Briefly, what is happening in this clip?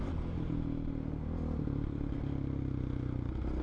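ATV engine running under way on a trail, its pitch climbing and dropping again and again with throttle and gear changes, with several quick rises in revs.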